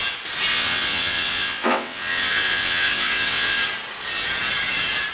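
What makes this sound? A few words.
hose gun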